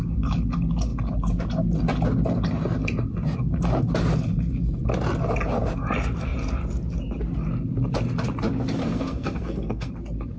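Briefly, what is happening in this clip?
A person chewing a Monte Cristo sandwich and fries close to the microphone, with irregular crunchy bites and mouth clicks.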